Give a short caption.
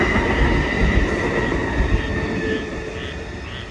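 Amtrak passenger cars rolling past at speed: a steady rumble and rattle of wheels on rail with a high, steady wheel whine.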